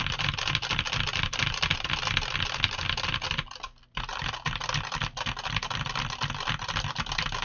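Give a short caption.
Fast typing on a Redragon K550 Yama mechanical keyboard with Redragon Purple tactile switches, an aluminium plate and ABS OEM keycaps: a dense, continuous run of key clacks, broken by about five brief pauses.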